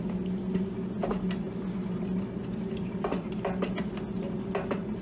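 Soft panela cheese being rubbed by hand down a stainless steel box grater into a glass bowl: a faint, soft rasping, with a handful of short sharp clicks. A steady low hum runs underneath.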